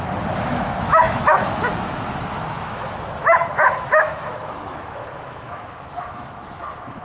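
Puppy yipping up at the handler's hand: two short, high-pitched yips about a second in, then three more in quick succession around three and a half seconds in.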